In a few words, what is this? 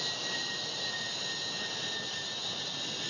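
zipline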